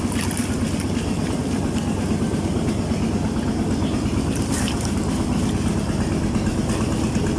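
Small engine running steadily with a low, fast-pulsing throb, with a few faint splashes of water as a mesh box trap is lifted out of shallow water.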